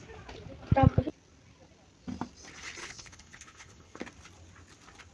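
A brief vocal sound with a low thump about a second in, then faint clicking and scraping of a plastic fork stirring noodles in a foil bowl.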